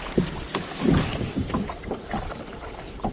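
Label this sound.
boat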